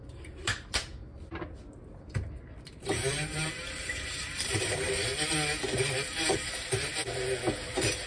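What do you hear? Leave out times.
Knocks and clatter of bottles and a glass jar being handled on a counter.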